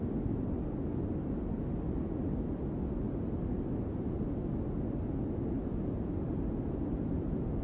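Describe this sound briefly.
A steady, even low rumbling noise with no rhythm, swells or pitch.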